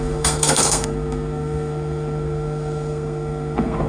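Steady electrical hum made of several low, unchanging tones, with a couple of short noises in the first second.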